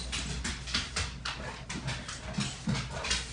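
A dog whimpering faintly among a series of light taps and clicks; she is fretting to be let outside.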